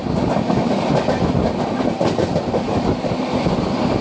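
Passenger coach of an electric-hauled express running along the track: wheels clattering over the rails with a dense, irregular rattle and knocking over a steady rumble, heard at an open coach door.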